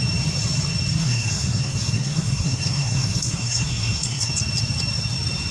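Outdoor ambience: a steady low rumble under a constant high thin whine. Just past the middle comes a quick run of about six short high squeaks or chirps.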